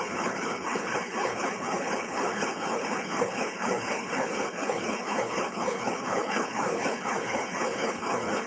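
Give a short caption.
Historic belt-driven sawmill machinery running: an old electric motor turning the overhead line shaft, pulleys and drive belts, with a steady fast clatter that does not change.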